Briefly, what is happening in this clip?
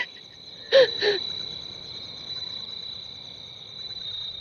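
Night insects chirping in a steady, rapidly pulsing high trill. A few short sobs or sniffs cut in now and then.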